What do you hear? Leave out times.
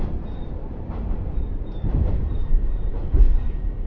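Interior running sound of an Akechi 100-class diesel railcar descending a steep grade with its converter brake (hydraulic retarder) held on, engine and transmission working against the downhill run.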